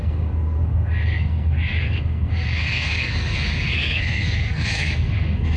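Birds calling: short calls repeat about every second, with a longer run of calls in the middle, over a steady low rumble.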